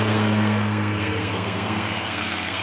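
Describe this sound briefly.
Heavy semi truck engine running steadily.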